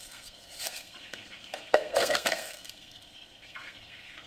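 Caustic soda (sodium hydroxide) granules being spooned from a plastic tub into a plastic bowl on a kitchen scale. A few light clicks come first, then a cluster of clinks and rattles about halfway through as the spoon and granules hit the bowl.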